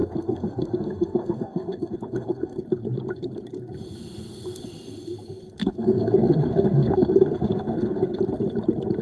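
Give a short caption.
Scuba diver breathing through a regulator underwater.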